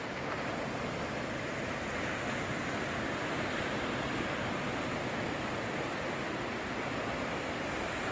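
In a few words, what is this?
ocean waves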